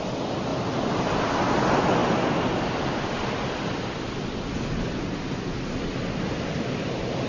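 Ocean surf washing steadily, with one wave swelling up and falling away about two seconds in.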